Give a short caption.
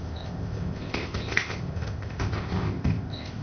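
Irregular small clicks and scrapes of metal parts being worked by hand as the Air Venturi Avenger's barrel shroud is screwed on tight with a strap wrench.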